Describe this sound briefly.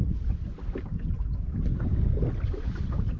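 Wind buffeting the microphone in gusts: a heavy low rumble that rises and falls.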